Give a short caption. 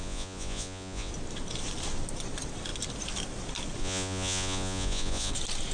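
Handling noise close to the microphone: a low rumble that swells a couple of times, with scattered small clicks and rustles.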